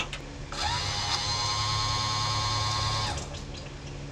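The 1968 Cutlass convertible top's electric motor and hydraulic pump start after a couple of short clicks, run with a steady whine for about two and a half seconds, and stop. The system has just been filled with oil and is being run to bleed it.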